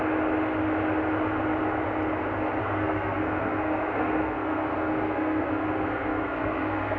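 Jet engines of a taxiing Boeing 737-500 (CFM56-3 turbofans) running at low thrust: a steady rushing noise with a constant hum, unchanging in level.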